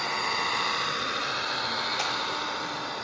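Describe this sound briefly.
Whine of RC model trucks and construction machines: electric motors and gearing running, several tones shifting up and down in pitch as the models change speed.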